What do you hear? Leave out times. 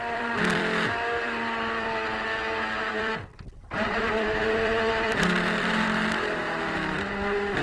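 Radio-controlled model powerboat's motor running at speed, heard through a camera mounted on the boat, with a hiss of water along the hull.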